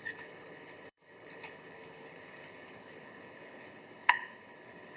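Steady sizzling hiss of oil frying in the pan, with a brief dropout just after a second in. About four seconds in, a single sharp clink, the metal spatula knocking against the ceramic plate.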